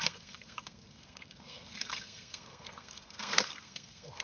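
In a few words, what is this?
water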